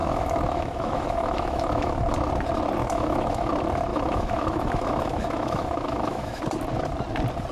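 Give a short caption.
Mountain bike riding along a dirt forest trail: continuous rolling and rattling of tyres and frame.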